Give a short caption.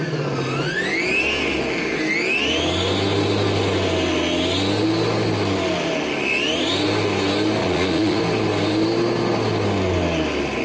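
Spark-ignition petrol engine revved again and again, each rev rising quickly in pitch and sinking back more slowly toward idle.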